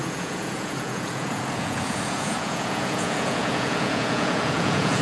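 1991 UD 1200 truck's four-cylinder diesel engine running under way, heard from the cab along with road noise, growing steadily louder.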